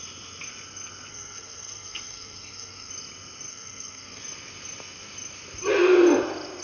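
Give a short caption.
Steady rainforest insect chorus of crickets and cicadas.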